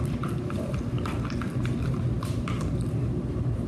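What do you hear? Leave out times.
Sticky homemade glue slime being stirred with a spoon in a plastic tub and pulled up in strands: faint, irregular sticky clicks and squelches.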